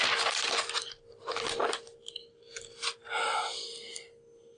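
Sheets of paper rustling and crinkling as they are leafed through, in two bursts in the first two seconds, with a softer rustle about three seconds in.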